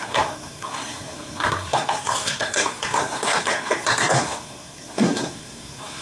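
Clear plastic blister packs holding RAM modules clicking and rattling as they are pulled from a cardboard box and set down on a table, a quick run of clacks in the middle, then one sharper clack.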